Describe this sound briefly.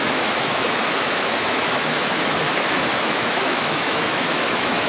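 Steady, even rushing noise.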